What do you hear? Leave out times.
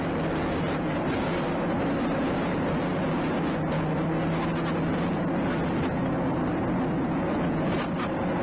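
Car engine and road noise heard inside the cabin as the car drives, a loud steady drone.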